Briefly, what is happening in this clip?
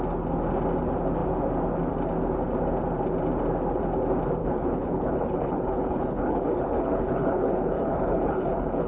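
Cabin running sound of a JR Central 311 series electric train running steadily at speed: the rumble of wheels on rail with a steady hum from its MT61 traction motors and gears.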